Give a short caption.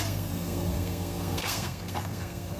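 Mini excavator's hydraulic breaker hammering at a brick and stone wall in repeated bursts of rapid blows, over the steady running of the machine's diesel engine.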